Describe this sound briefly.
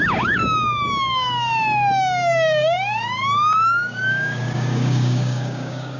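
Fire truck sirens on several responding trucks in turn.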